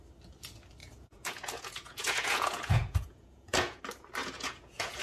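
Foil wrapper of a block of cream cheese being peeled open and crinkled in the hands, in patches from about a second in. A soft thud about two and a half seconds in as the block drops into a mixing bowl.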